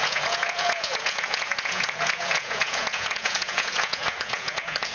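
Audience clapping: a dense round of applause from many hands, welcoming a gymnast onto the floor.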